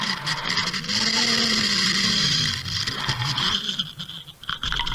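Water rushing and scraping against an underwater camera housing as it is hauled up on a line, with a low hum under it that rises and falls.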